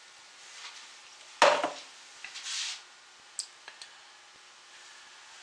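A sharp knock about one and a half seconds in as a plastic pouring pitcher is set down on the stone countertop. It is followed by faint scraping and a couple of light clicks as a silicone spatula works the top of the soap batter in the wooden mold.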